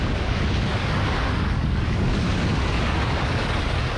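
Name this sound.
ocean waves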